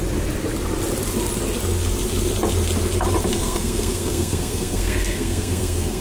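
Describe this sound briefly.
Rasam sizzling gently in a small steel pot just after being poured onto hot mustard-seed tempering, while a spoon stirs it and clicks against the pot a few times. A steady low hum runs underneath.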